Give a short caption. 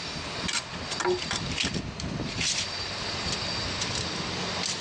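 Steel brick trowel working bricks and mortar: irregular sharp clinks, knocks and scrapes as bricks are bedded and tapped down.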